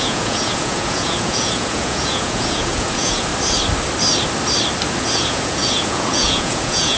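Lewis's woodpecker nestlings begging from the nest hole: a faint, regular series of short high calls, about two a second, over a steady high hiss.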